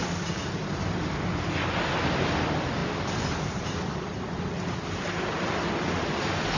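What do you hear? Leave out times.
Loud, steady rushing noise with a low hum beneath it, like wind or traffic, shifting in character a few times.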